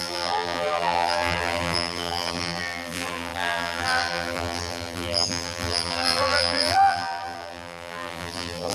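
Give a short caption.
Basketball being dribbled on a hardwood gym floor during game play, amid the voices of players and spectators in a large gym.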